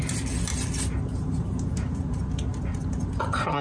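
A metal spoon scraping and pressing lumps of powdered sugar through a fine-mesh strainer: faint, irregular scratching over a steady low hum.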